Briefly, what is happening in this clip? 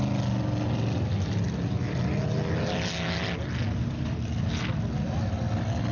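Big red lifted Chevy pickup's engine under hard throttle as the truck runs across the field.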